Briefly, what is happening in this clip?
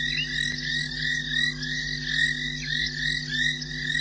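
A dense chorus of frogs calling at a waterhole at night.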